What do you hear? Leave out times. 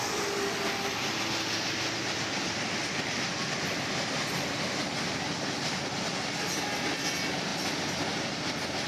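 Loaded goods train of open-top coal wagons passing close by at about 80 km/h.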